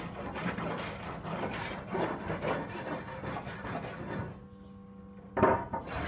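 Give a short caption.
A hand-held flat steel scraper scraping rust off a rusty steel sword blade that lies on wooden planks. The strokes are rapid and come in two long spells.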